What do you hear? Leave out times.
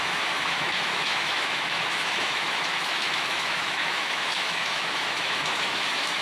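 Steady gentle rainfall, an even hiss of rain with scattered single drops ticking through it.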